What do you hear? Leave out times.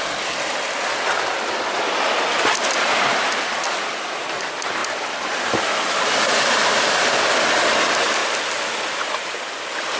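Sea waves washing onto a sandy beach below.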